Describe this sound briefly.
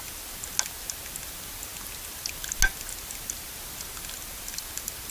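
Steady hiss of water running at a beaver dam, with a few scattered sharp clicks.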